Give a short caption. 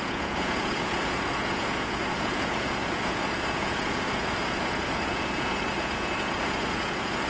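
Fire engine's engine and pump running steadily at the fire scene.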